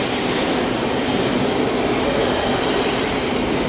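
Electric RC drift cars running and sliding on a smooth track floor: a steady whir and hiss of motors and tyres. Near the end a short, sharp sound drops quickly in pitch.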